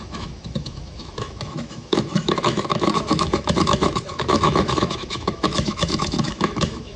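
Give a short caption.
Pressed eyeshadow being scraped out of the pans of a makeup palette with a utensil.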